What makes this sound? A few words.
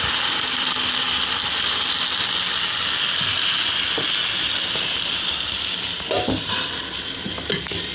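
sizzling food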